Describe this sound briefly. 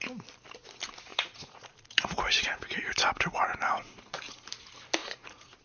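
Close-miked chewing and biting of fast food, with many small crunching clicks.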